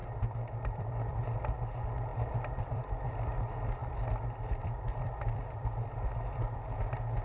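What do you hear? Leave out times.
Steady, loud low rumble of wind buffeting and road vibration picked up by a handlebar-mounted GoPro Hero 4 as the bicycle rolls along a concrete bike path.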